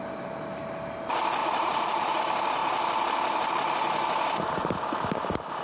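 Fire engines running at idle: a steady engine drone that turns louder and harsher about a second in, with several sharp taps and crackles near the end.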